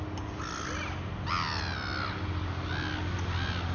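Gulls calling over a canal: several calls, the longest and loudest about one and a half seconds in, over a steady low hum.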